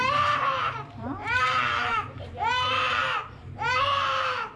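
A baby crying hard: four high-pitched wails of about a second each, with short catches of breath between them.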